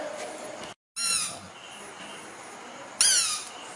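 A baby monkey giving two short, high-pitched squealing calls, each sliding down in pitch, the first about one and a half seconds in and the second near three and a quarter seconds.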